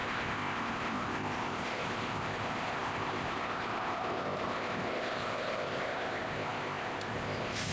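Heavy articulated trucks passing with their diesel engines running. About seven and a half seconds in, a sharp air hiss of about a second and a half, a truck's air brakes releasing, as a deeper engine drone comes in.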